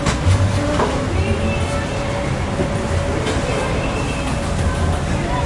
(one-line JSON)
{"title": "Sec., Ankang Rd., Xindian Dist., New Taipei City - In the market entrance", "date": "2012-01-18 17:15:00", "description": "In the market entrance, Traffic Sound\nZoom H4n+ Rode NT4", "latitude": "24.96", "longitude": "121.50", "altitude": "25", "timezone": "Asia/Taipei"}